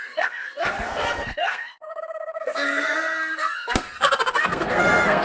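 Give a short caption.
Human laughter, snickering and chuckling in short bursts.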